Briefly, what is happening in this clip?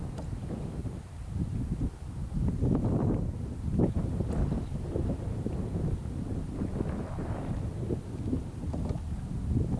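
Wind buffeting the action camera's microphone on open water: a loud, low rumble that swells and drops in irregular gusts.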